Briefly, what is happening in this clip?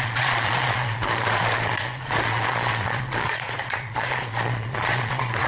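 Aluminum foil crinkling and crackling as it is pressed and folded around a disposable foil roasting pan, tenting a cooked roast to rest. A steady low hum runs underneath.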